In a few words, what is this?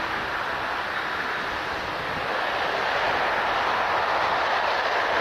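turboprop aircraft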